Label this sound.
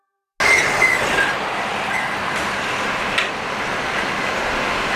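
electric train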